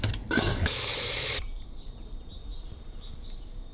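A few clicks of a ceramic hob's control knob being turned, then a loud hiss lasting about a second.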